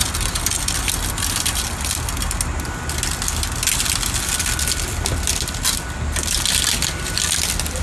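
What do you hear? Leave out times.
Shaker bottle of dry barbecue rub being shaken.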